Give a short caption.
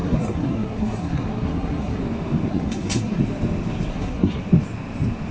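Cabin sound of a 2019 MAN 18.310 compressed-natural-gas city bus with Voith automatic gearbox under way: a low engine and road drone with rattles and clicks from the body.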